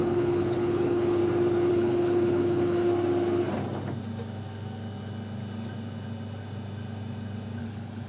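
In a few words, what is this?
metal lathe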